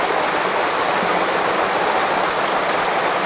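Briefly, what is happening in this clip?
Water of a shallow rocky stream running steadily over and between stones.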